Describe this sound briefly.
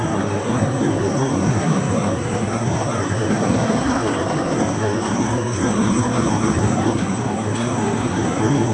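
Steady mechanical rumble and hum of the Maxx Force roller coaster's ride machinery as a train is moved slowly along the track into its storage shed, with a faint steady high whine above it.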